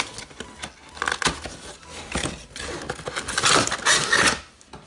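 Plastic blister packaging and card of a die-cast toy car multi-pack being handled and torn open: crinkling and clicks, with a louder ripping stretch about three and a half seconds in.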